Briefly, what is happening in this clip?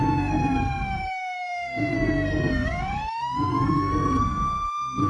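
A wailing siren.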